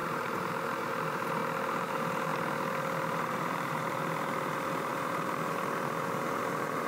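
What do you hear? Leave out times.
HO scale model diesel locomotives running past on the track, giving a faint, steady mechanical hum.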